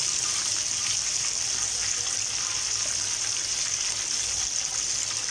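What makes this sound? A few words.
deep frying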